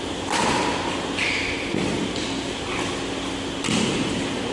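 Badminton rackets striking a shuttlecock in a rally: three sharp hits, the gaps between them about one and a half and two seconds, each ringing on briefly in the echo of a large hall.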